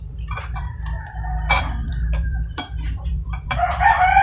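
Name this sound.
rooster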